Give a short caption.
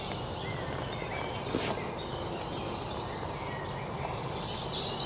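Woodland birdsong: several small birds chirping and calling.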